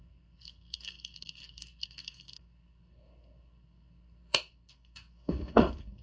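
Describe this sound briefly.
Small metal hand tools working stainless steel wire on a wooden lure's hinge.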